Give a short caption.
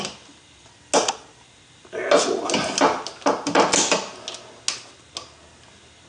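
Metal hand tools clicking and clinking on the crankshaft pulley bolts: a ratchet with a hex bit and a wrench held on the pulley. Irregular clicks.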